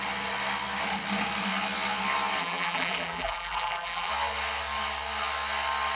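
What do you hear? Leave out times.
Bench grinder motor running steadily with a wire brush wheel, a small steel part being wire-brushed against it to strip rust.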